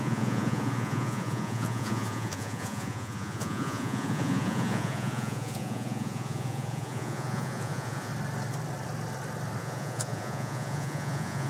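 4x4 vehicle's engine running steadily as it drives along a dirt trail, heard from inside the cab, swelling a little about three and a half seconds in, with a few light clicks and knocks.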